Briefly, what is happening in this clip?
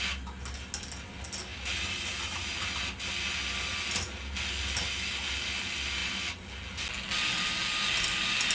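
K'nex ball machine running: a continuous clatter of the motor-driven lifts' plastic gears ratcheting, with frequent clicks and rattles of balls on the plastic tracks.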